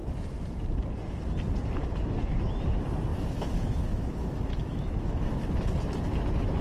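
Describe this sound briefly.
Mountain bike rolling fast down a dirt singletrack: a steady rumble of tyres on dirt and wind buffeting the camera microphone.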